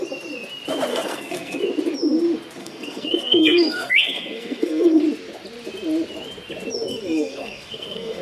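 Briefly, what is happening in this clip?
Wood pigeon cooing in repeated low phrases.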